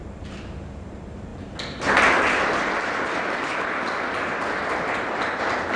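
Audience applauding: quiet room tone, then clapping breaks out about one and a half seconds in and carries on steadily.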